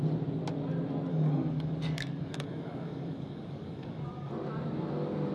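Steady drone of race-car engines running on the track, with a few sharp clicks in the first few seconds and faint voices near the end.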